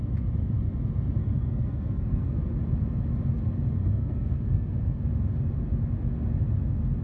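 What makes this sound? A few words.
airliner cabin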